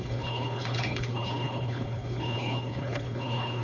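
Simulated patient monitor beeping about once a second, a longer higher beep alternating with a shorter lower one, over a steady low hum.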